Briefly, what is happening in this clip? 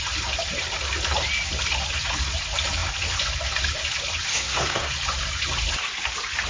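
Birds chirping and calling on and off.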